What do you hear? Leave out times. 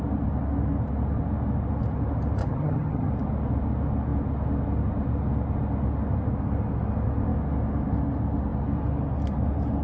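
Steady low rumble of an airliner cabin in flight: engine and airflow noise heard from a window seat.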